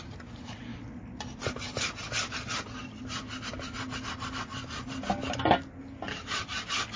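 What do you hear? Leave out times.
A folded cloth rubbing and pressing a flatbread against a hot iron griddle over a wood fire, a dense irregular scraping with crackling clicks and a few short pauses.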